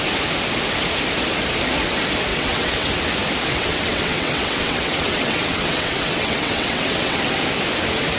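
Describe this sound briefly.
Heavy rain pouring steadily, a dense even hiss of drops on wet, puddled ground.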